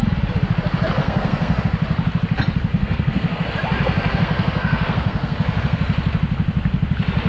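A small engine idling with a steady, rapid low thumping that does not change. Men's voices sound faintly over it.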